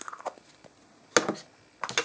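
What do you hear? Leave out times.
Plastic toy dishes and play food being handled and set down: sharp knocks and clatters of plastic against plastic, five or six distinct knocks.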